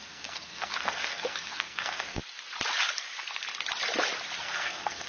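Irregular splashing and rustling of shallow water and wet grass as a frog is grabbed by hand.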